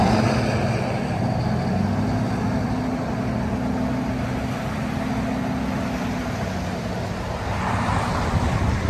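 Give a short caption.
Road traffic: car engines running.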